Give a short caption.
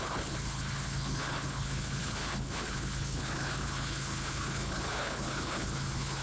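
Pressure washer running: a steady engine drone under the loud hiss of the spray wand blasting degreaser-coated concrete steps.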